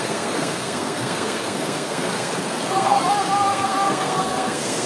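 Steady rushing of a shallow rocky stream pouring over rocks and small rapids, with a brief drop-out just after the start. Midway a single held high tone sounds for nearly two seconds.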